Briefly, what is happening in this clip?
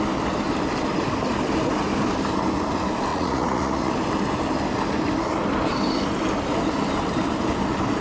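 Steady rush of flowing river water, an even noise that holds the same level throughout.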